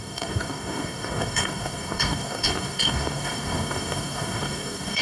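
Forks clicking against china dinner plates as food is eaten: a few light, separate clicks, the sharpest near the end.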